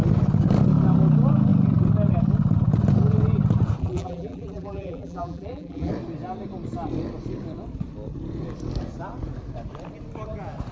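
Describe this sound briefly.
Trials motorcycle engine running, its revs rising and falling.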